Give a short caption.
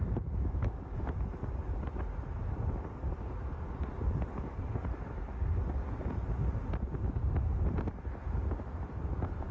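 Loud, steady low rumble of outdoor noise, with a few faint clicks.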